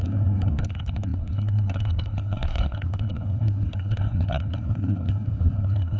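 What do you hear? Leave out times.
Steady low rumble of wind and trail noise on a handlebar-mounted camera as a bicycle is towed fast along a dirt trail, with frequent clicks and rattles from the bike jolting over the rough ground.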